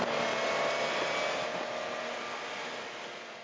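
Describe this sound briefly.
A 2007 Lotus Exige S's supercharged four-cylinder engine, heard from inside the cabin, running at a steady pitch under way with road and wind noise.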